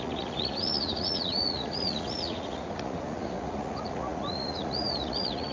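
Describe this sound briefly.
Many small birds chirping: quick arched chirps in repeated runs, over a steady background hiss.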